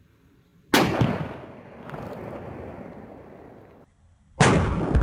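Firecracker taped to a hanging plastic water bottle going off: a sharp bang about half a second in that blows the bottle apart, its sound trailing off over about three seconds. A second loud bang follows near the end.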